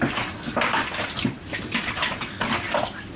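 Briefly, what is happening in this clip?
Black slotted spoon knocking and scraping against a large white bowl as raw chicken pieces are stirred through a thick yogurt marinade.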